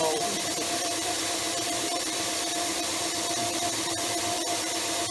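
Highland Park lapidary core drill boring down through very hard rock: a steady grinding hiss from the core bit, with a steady hum from the machine running under it.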